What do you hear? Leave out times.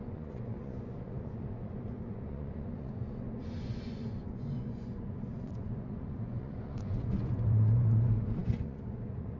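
Steady low rumble of a car driving, heard from inside the cabin: engine and road noise, with a few short clicks and rattles.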